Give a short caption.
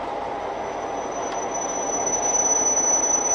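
Gondola freight cars rolling slowly on yard track, their wheels squealing against the rails.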